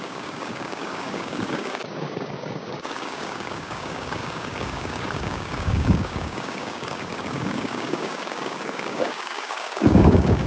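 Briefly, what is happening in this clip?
Heavy rain pouring steadily onto wet paving, a constant hiss. Low rumbles swell through it now and then.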